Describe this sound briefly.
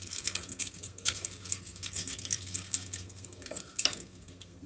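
A lock rake and tension wrench scratching and clicking irregularly against the pins of a small brass padlock during raking, with light metal jingling from the handcuffs on the wrists and a few sharper clicks. A steady low hum sits underneath.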